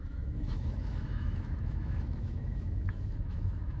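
Hyundai HB20 1.6 heard from inside the cabin while driving: a steady low engine and road rumble, with one brief click about three seconds in.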